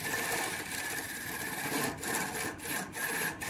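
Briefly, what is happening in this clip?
Hand-held turning tool cutting a large spinning wood blank on a lathe: a continuous rough shaving and scraping of steel on wood as chips are thrown off, broken by a few brief gaps.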